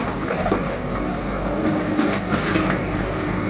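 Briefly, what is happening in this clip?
Diesel engines running steadily: a Tata Hitachi mini excavator working beside an idling Eicher tractor.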